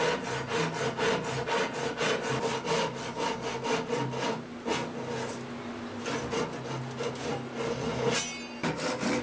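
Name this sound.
hand saw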